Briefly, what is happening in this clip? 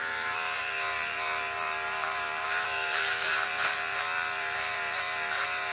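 Electric beard trimmer running with a steady buzz as it is worked over a sock, trimming off loose threads.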